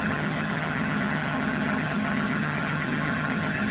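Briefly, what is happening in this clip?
Kubota M5700 tractor's diesel engine idling steadily.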